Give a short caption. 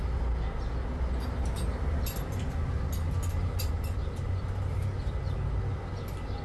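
Spoons and forks clicking against plates and bowls now and then, over a steady low rumble.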